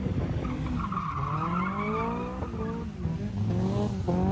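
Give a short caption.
Car engines revving hard with tyre squeal during drifting and burnouts.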